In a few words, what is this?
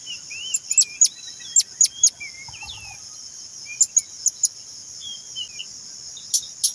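birds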